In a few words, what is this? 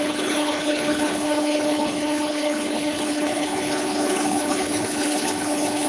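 air compressor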